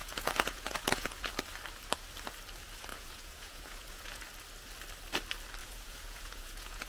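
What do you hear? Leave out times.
Rain falling on an umbrella: scattered drops tap the canopy irregularly over a steady hiss of rain.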